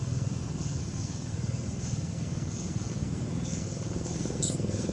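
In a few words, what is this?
vehicle engine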